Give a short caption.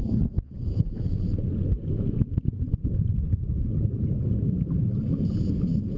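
Underwater recording from a dive camera: a steady low rumble of water against the housing, with four brief hissing bursts of exhaled bubbles from a diver's scuba regulator.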